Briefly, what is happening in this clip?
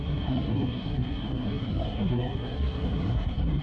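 Electric commuter train running, heard from inside the driver's cab: a steady rumble of wheels on rail with a constant high whine.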